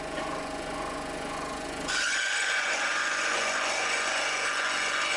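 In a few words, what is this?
scroll saw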